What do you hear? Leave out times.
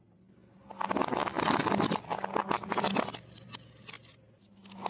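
Car tyre rolling over and crushing brittle objects: a run of crackling crunches.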